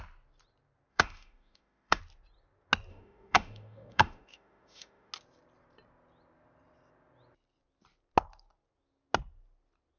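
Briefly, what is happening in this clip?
Small carving axe chopping into a green-wood spoon blank on a chopping block, hewing it to shape.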